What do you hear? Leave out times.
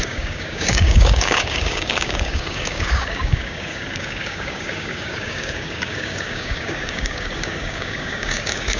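Fish splashing and swirling at the surface of a pond.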